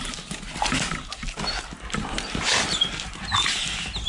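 Belgian Malinois dogs play-fighting: scattered short vocal noises and scuffles come at irregular moments.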